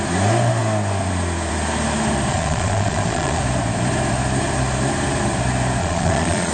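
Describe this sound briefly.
Pontiac Sunfire's 2.2 L Ecotec four-cylinder running rough, its revs surging and sagging unevenly instead of holding a steady idle. This is a misfiring engine starved by sugar in the fuel tank.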